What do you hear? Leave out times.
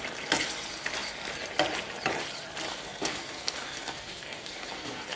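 Vegetable curry simmering in a wok-shaped pan with a steady bubbling hiss, while a slotted wooden spatula stirs and lifts the vegetables to check they are cooked through, knocking and scraping against the pan several times.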